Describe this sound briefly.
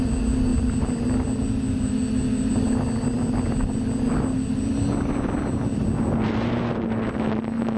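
TBS Discovery quadcopter's motors and 9.5-inch Graupner props in flight, heard from the GoPro mounted on the airframe: a steady droning whine whose pitch wavers slightly with throttle.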